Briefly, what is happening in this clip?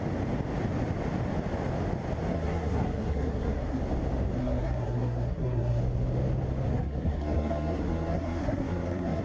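Wind rushing over a helmet-mounted camera while riding a BMW R1200GS, with the bike's boxer twin engine rising and falling in pitch several times as it accelerates and eases off through the bends.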